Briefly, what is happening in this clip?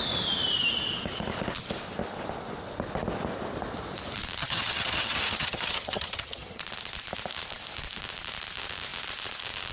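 Ground firework fountains spraying sparks.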